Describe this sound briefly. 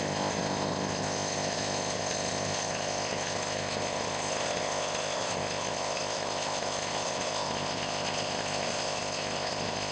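A small engine running steadily.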